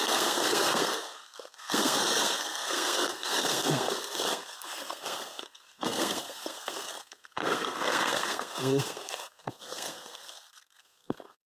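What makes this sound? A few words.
vegetation rustling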